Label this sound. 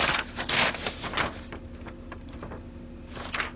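marker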